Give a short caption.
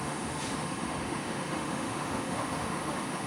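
A small 12-volt blower fan running at higher speed, forcing air into a used-oil stove's burner while oil-soaked cardboard burns inside to preheat it. It makes a steady blowing noise.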